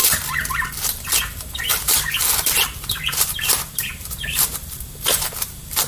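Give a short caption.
Plastic 7x7 Rubik's cube being turned quickly by hand during a solve: irregular runs of sharp clicking and clacking as the layers snap round, with short pauses between runs.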